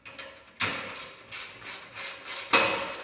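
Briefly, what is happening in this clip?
Steel spanner tightening the pedal bracket bolts of a sewing machine stand.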